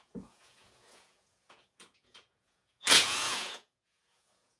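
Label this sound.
power tool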